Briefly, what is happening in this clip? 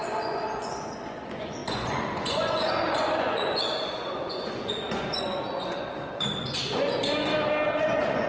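Basketball game play on a wooden gym floor: the ball bouncing, short high sneaker squeaks, and players and coaches shouting, echoing in the hall.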